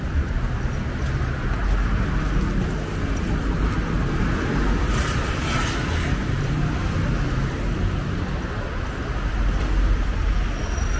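City street ambience: a steady low rumble of traffic, with a brief hiss about five seconds in.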